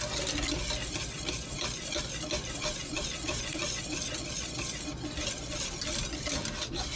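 Wire whisk stirring cream sauce in a stainless steel saucepan, the wires clicking lightly and irregularly against the pot, as roux is whisked into a cream reduction to thicken it.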